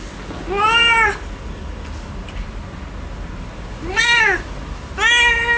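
Domestic cat meowing three times in protest while its paws are held for claw trimming. The first two meows are short and rise and fall; the third is the longest, about a second and a half, held level and then dropping off.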